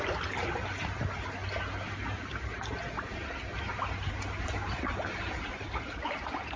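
Water trickling in a koi pond, a steady wash with scattered small splashes and clicks.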